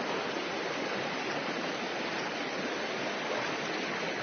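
Steady rush of river water running over rocks.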